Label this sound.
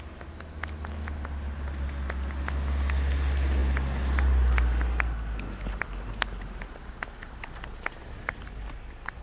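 clicks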